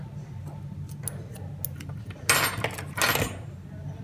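Small scissors cutting off excess heat-shrink tubing: a few light blade clicks, then two crisp snips about half a second apart, a little past halfway through.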